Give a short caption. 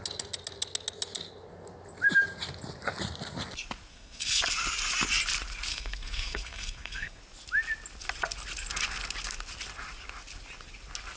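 Boxer dog playing in snow, giving three short high whimpers and snuffling with its nose pushed into the snow.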